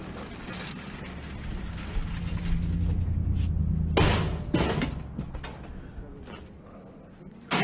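Metal scrap frame clanking and knocking as it is handled and loaded into a van, with two sharp metallic clanks about four and a half seconds in, over a low steady hum.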